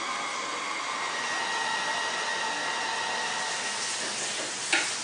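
A small electric motor appliance running with a steady whir, growing brighter partway through, with two short knocks near the end.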